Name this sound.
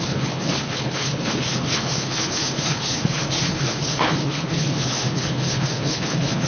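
whiteboard eraser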